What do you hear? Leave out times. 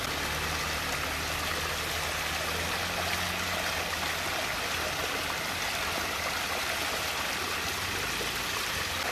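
Water swirling and rushing steadily down a whirlpool vortex.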